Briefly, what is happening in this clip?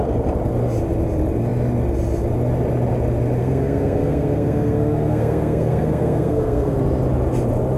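Polaris Switchback snowmobile riding along a trail at a steady cruising speed, its engine running continuously with an engine note that drifts slightly up and down.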